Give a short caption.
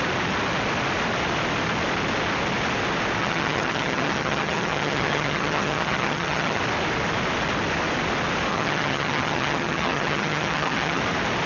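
Steady, loud rush of airflow and engine noise from a light propeller airplane in cruise flight, picked up by a camera mounted outside the cabin. It is an even roar with no clear engine pitch or breaks.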